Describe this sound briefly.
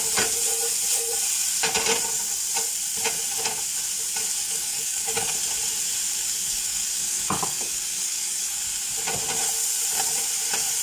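Vegetable strips sizzling in a Kobach honeycomb-textured stainless fry pan, with a steady frying hiss and the spatula scraping and tapping against the pan as they are tossed.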